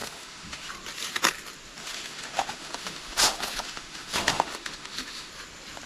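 Scattered rustles and taps of cardboard shipping packaging being handled, a few short sharp ones among fainter handling noise.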